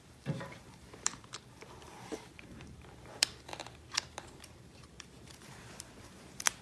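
Scattered light clicks and rustling of hands handling a plastic Neat Freak Keeper lanyard-management device and climbing rope as the line and sheaves are fitted into it. The sharpest click comes about six and a half seconds in.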